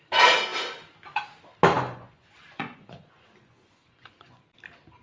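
A metal ladle scraping and clanking against the inside of an open pressure cooker while stirring thick curry. There is a loud scrape about half a second in and a sharp clank about two seconds in, then a few lighter clinks.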